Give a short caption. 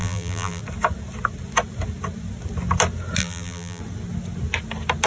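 Small screwdriver driving a screw back into a motherboard's M.2 heatsink: faint, irregular clicking and ticking of the tip and screw as it is turned by the fingers, with a few sharper clicks now and then.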